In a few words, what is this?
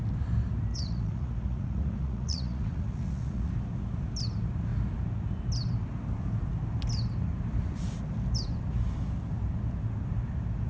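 bird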